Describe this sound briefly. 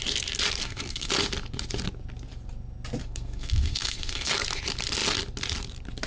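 Foil trading-card pack wrappers being torn open and crinkled by hand.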